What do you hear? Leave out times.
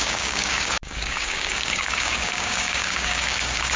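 Light rain pattering steadily on the street and the piled debris, an even hiss full of tiny crackling drops.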